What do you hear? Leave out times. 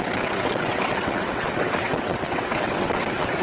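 British Rail Class 37 diesel locomotive 37219 working hard under power ('thrash'), heard from the open window of the coach just behind, with its English Electric V12 engine and the train's wheels running on the rails.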